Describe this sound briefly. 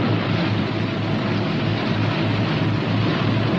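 Northrop P-61 Black Widow's twin radial engines running steadily at taxiing power: a constant drone with a low pulsing throb under a heavy hiss.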